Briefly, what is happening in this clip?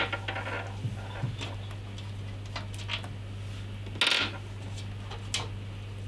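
Metal thumbscrews clinking as they are set down on a desk.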